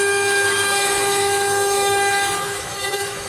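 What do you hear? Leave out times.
CNC router spindle running with a steady high whine while its bit carves a wooden board.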